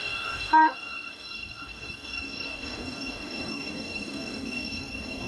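Thameslink Class 700 electric multiple unit giving one short horn toot about half a second in, then running past along the platform with a steady rumble that swells a little as the carriages go by.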